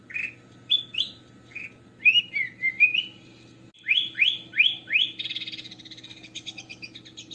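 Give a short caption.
Ruby-throated bulbul (kutilang emas) singing.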